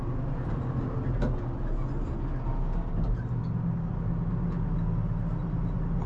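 Tractor engine running steadily under load, pulling a potato planter, with a few faint clicks over it.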